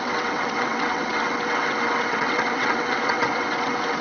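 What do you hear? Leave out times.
Power-downfeed drill press running steadily with a constant gear whine, its bit feeding through a block of 4140 steel.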